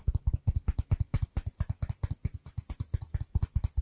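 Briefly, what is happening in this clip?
Close-miked ASMR scratching and brushing on the microphone.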